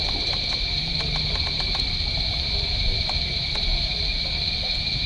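Steady high-pitched chorus of night insects, unbroken throughout, with a faint low hum beneath and a few soft ticks.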